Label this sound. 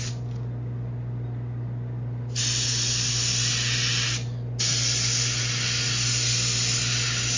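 airbrush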